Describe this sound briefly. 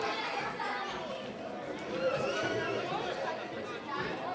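Chatter of several people talking over one another, overlapping voices of spectators close to the touchline at a youth football match.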